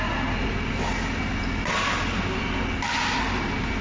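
Badminton rackets striking a shuttlecock in a rally: four sharp hits about a second apart, the first faint, each with a short echo from the hall.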